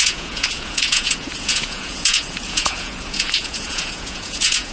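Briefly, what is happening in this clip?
Footsteps crunching in light snow.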